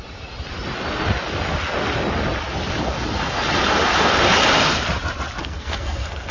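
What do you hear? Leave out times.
Jeep Grand Cherokee driving through muddy water and wet mud towards the microphone.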